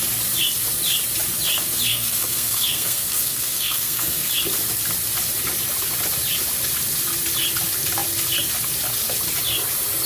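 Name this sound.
faucet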